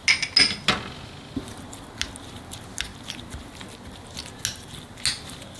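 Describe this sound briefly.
A metal spoon clinking against a small glass bowl while stirring a thick chili-powder and garlic seasoning paste.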